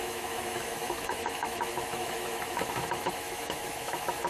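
KitchenAid stand mixer running, its beater turning through thick bread batter with a steady motor hum. Scattered light clicks and knocks come in from about a second in.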